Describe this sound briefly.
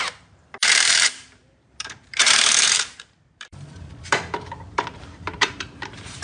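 Cordless power driver run in several short bursts, driving the bolts of a clutch pressure plate onto an engine flywheel, with light metal clicks and knocks from tools and parts between and after the bursts.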